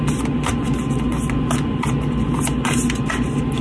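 A deck of tarot cards shuffled overhand by hand: soft, irregular card slaps and flicks, several a second.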